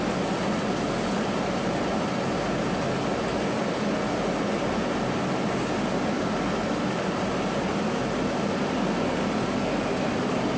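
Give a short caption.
Large lathe turning a heavy steel workpiece while a trepanning tool on a long boring bar cuts a deep bore: a loud, steady mechanical running and cutting noise with a low hum underneath.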